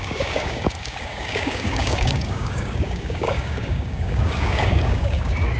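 Wind buffeting the microphone in a low, steady rumble over faint lapping water, with a couple of small knocks, about half a second in and near the end.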